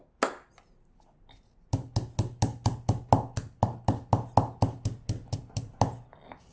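Stone pestle pounding in a Thai stone mortar (krok and saak), crushing white peppercorns with galangal and lemongrass. A couple of separate knocks, then from about two seconds in a fast, even run of strikes, about six a second, with a short pause near the end.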